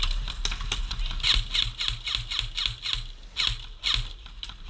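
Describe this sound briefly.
Airsoft gun firing, sharp snapping shots in quick strings.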